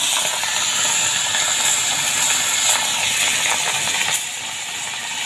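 Salted dried fish (gereh asin) deep-frying in hot oil in a black wok: a steady sizzling hiss with a few sharper pops.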